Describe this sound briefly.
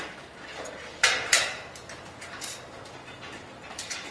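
Light clicks and knocks from screws, washers and a light kit being handled and fitted to a metal scooter rack. There are about half a dozen sharp taps.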